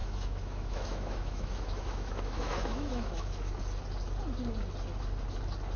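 A steady low hum with a thin high whine above it, and two short falling bird calls about two and a half and four and a half seconds in.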